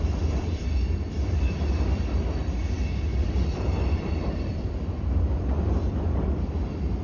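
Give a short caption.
Freight cars rolling across a steel truss railway bridge: a steady, heavy rumble of wheels on rail, with faint high wheel squeal at times.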